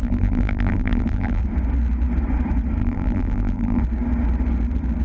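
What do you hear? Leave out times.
Steady wind rumble on the microphone of a camera riding along on a racing bicycle at speed.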